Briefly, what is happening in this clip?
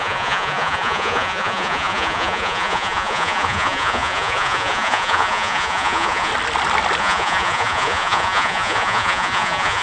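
Garden fountain splashing steadily, its jet of water falling back into the basin.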